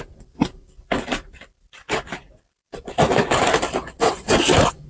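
Plastic packaging handled and torn open by hand: a few scattered crackles, then a denser stretch of crinkling and tearing plastic from about three seconds in.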